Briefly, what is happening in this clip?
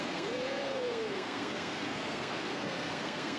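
Fast-flowing, flood-swollen river rushing: a loud, steady, even noise of running water.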